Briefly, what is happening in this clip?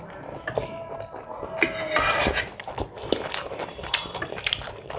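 Metal cutlery clinking and scraping against a plate of noodles in scattered sharp strokes.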